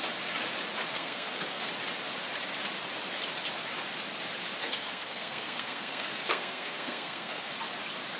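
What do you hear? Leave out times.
Heavy fall of ice pellets (small hail) pelting the ground, parked cars and a fence: a steady, dense hiss with scattered sharper ticks of single pellets striking.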